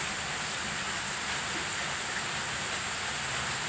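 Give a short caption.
Steady rain falling on garden plants and a wet stone path, an even hiss that does not change.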